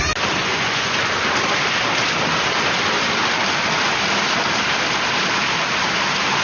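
Heavy rain mixed with hail pelting down: a dense, steady hiss of countless small impacts.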